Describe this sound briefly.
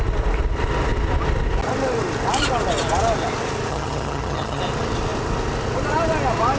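Loud, steady rumble of a moving vehicle with wind on the microphone.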